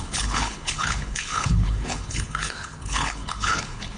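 Close-up chewing and biting of jelly candy: a quick, irregular run of sharp, crisp clicking crunches, with a heavier bite a little under halfway through.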